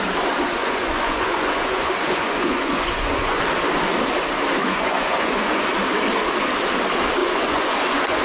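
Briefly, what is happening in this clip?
Steady rush of swift river current flowing past bridge piers.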